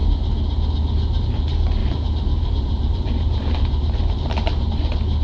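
A loud, steady low hum, with a few faint crunches of a wavy potato chip being chewed, the clearest one near the end.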